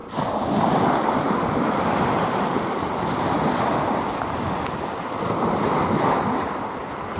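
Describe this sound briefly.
Small sea waves breaking and washing up a sandy, shell-covered shore.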